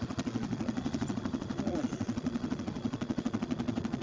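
ATV engine running at low revs close by, with a rapid, even putter.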